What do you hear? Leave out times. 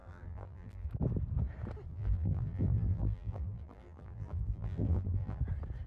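Footsteps on a dirt and gravel track, carried with the moving camera, with irregular low thumps and rumble throughout.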